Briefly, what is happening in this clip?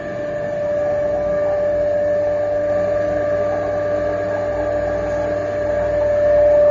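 Neycer toilet flushing.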